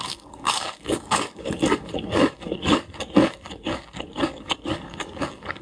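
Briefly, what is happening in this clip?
Close-miked chewing of crunchy food.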